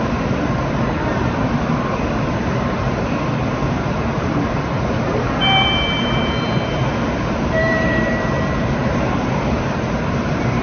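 N700-series Shinkansen running through the station at high speed: a loud rush of wheel, rail and air noise comes in suddenly and then holds steady. Two brief high whistling tones ring out about five and seven and a half seconds in.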